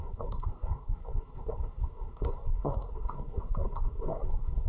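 A few light clicks at irregular intervals, over a low steady hum.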